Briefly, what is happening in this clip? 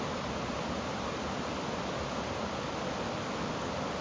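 Mountain stream rushing through whitewater rapids over boulders.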